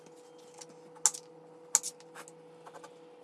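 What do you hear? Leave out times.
A knife cutting limes on a plastic chopping board.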